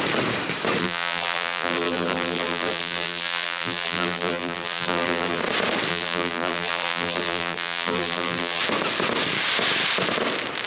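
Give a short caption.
A fireworks display going off: aerial shells launching and bursting in quick, near-continuous succession, with only brief lulls.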